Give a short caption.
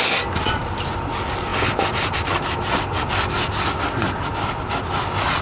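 Shop towel rubbing and wiping the cover-mounting flange of an F-150's rear differential housing in a run of short, uneven strokes, cleaning the gasket face.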